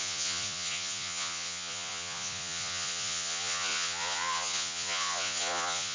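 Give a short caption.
Chopped onions sizzling in hot mustard oil in a pan while a metal spatula stirs them, its strokes clicking and scraping against the pan.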